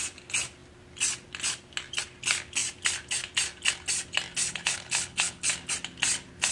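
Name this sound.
spray can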